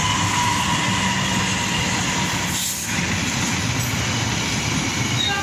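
Locomotive-hauled passenger train running through the station without stopping: a steady rumble and rattle of the diesel locomotive and its coaches' wheels on the rails, dipping briefly about two and a half seconds in.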